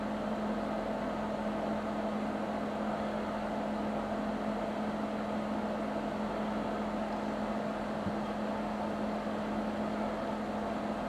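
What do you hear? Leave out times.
A steady low hum over a constant hiss, unchanging throughout, with no distinct events.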